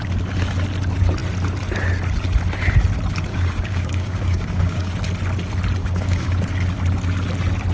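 Shallow lake water lapping and trickling at the shoreline, with a steady low hum underneath.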